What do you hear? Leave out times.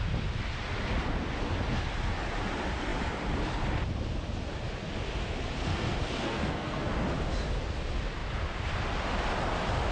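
Strong wind buffeting the microphone: a continuous heavy rumble and rushing that swells and eases in gusts.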